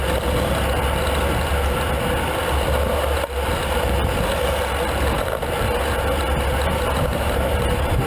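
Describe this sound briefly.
Wind rushing over the microphone of a handlebar-mounted camera on a road bike riding at speed in a racing pack, a steady rumbling rush with road and tyre noise under it.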